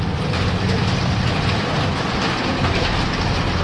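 Steady rain falling, with a low, even rumble underneath.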